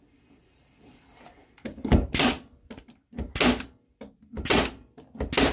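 An 18-gauge brad nailer firing four times, about once a second, starting about one and a half seconds in, driving 5/8-inch brad nails into wooden lath trim. Each shot is a sharp crack with a light click just before it.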